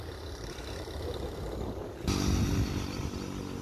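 Low outdoor rumble, then, after an abrupt change a little past halfway, a steady engine hum from a motor vehicle running nearby.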